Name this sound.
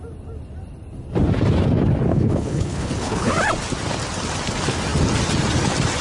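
thunderstorm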